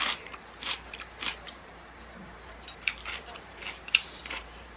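Metal spoon scraping and clinking against a ceramic bowl while scooping porridge, with close-up chewing. A handful of short, sharp scrapes and clicks, the sharpest about four seconds in.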